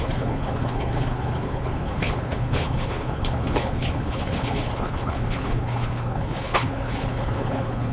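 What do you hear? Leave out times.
Box cutter blade scraping and slicing around the seam ridge of a styrofoam ball: short, irregular scratchy strokes. A steady low hum runs underneath.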